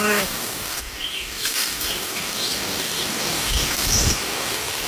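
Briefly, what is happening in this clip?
Small birds chirping in woodland over rustling ferns and undergrowth.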